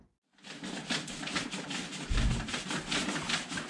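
A brief dropout near the start, then a run of irregular clicks and rustles, several a second.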